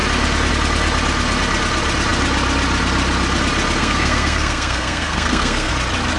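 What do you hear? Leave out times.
Freshly overhauled VMZ T-28 tractor diesel engine, air-cooled, running on the bench at a steady idle.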